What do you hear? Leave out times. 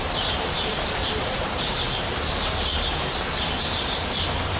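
Steady rain falling, with a bird chirping over it in quick, repeated runs of high notes.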